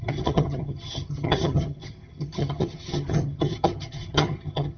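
Fuel-tank lock ring being set and worked around a fuel pump module by hand: irregular scraping and rubbing with frequent small knocks and clicks.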